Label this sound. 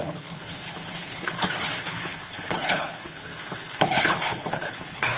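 stirring pan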